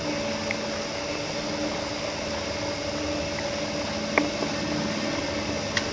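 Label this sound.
horse hooves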